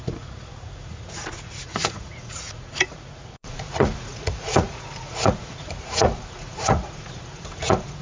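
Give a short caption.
Steel cleaver chopping a red onion on a thick wooden chopping block, each stroke a sharp knock of blade on wood.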